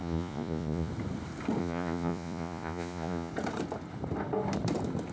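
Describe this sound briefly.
Long-reach excavator's diesel engine running steadily while its bucket dumps mud and stones onto a rock embankment.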